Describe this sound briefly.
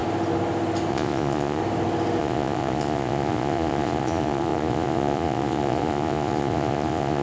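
Steady mechanical hum of a motor running at constant speed, with several fixed tones and no change in pitch or level. A few faint light clicks of hand tools on the engine mount bolts sound over it.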